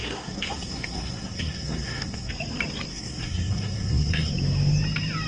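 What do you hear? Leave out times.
A steady, high-pitched insect drone, with a few short chirps and clicks scattered through it and faint voices in the background.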